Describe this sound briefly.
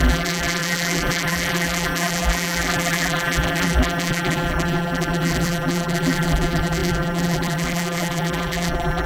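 Ocean surf washing onto the beach, with wind buffeting the microphone in uneven low rumbles.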